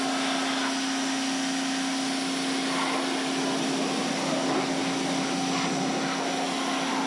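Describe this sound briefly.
Electric pressure washer running steadily, its motor and pump holding a constant whine under the hiss of the high-pressure water spray blasting mud off an ATV.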